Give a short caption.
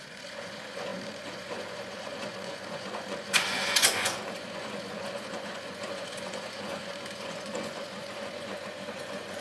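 A 1964 Miele Automatic 416 front-loading washing machine running a wash.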